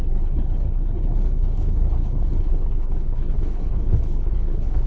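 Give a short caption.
4x4 vehicle driving on a rough track.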